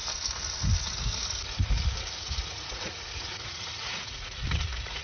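Halved lobsters sizzling as they fry in a frying pan, a steady hiss. A few dull knocks and, near the end, quick clicking and scraping as a wooden spatula and fork turn them in the pan.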